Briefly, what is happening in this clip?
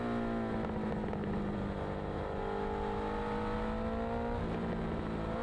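Suzuki Hayabusa inline-four through a Racefit aftermarket exhaust, accelerating hard: the engine note climbs and drops back several times.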